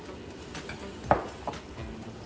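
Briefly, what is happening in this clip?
Pork sautéing in a pan, a steady frying sizzle.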